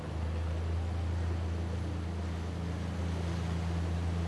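Canal tour boat's motor running with a steady low drone, which strengthens a moment after the start.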